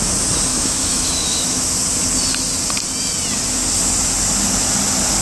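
Street traffic with a city bus driving past, a steady low rumble. Over it come a few short, high, arching calls from an animal, about a second in and again around three seconds in, with two sharp clicks just before the second calls.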